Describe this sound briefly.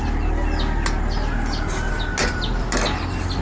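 Chickens clucking and small birds chirping over a low steady hum, with a few sharp clicks as a wire spider strainer stirs broccoli in a wok of boiling water.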